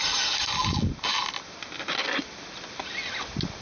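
Daiwa Saltiga 6000GT spinning reel's drag buzzing as a hooked shark pulls line off against it. It stops just after half a second in, buzzes again briefly, and then only a few handling knocks follow.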